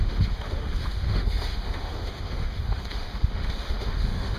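Wind buffeting the microphone in gusts, over water rushing and splashing along the hull of a Sunfish sailboat under way.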